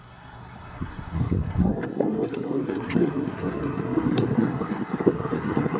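Wind buffeting the microphone: a low, irregular rumble that builds about a second in and keeps on, with a few faint clicks over it.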